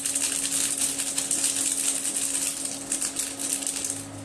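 Crinkly plastic spice sachet being squeezed and shaken to empty its powder into a bowl: a rapid crackling rustle that fades out near the end.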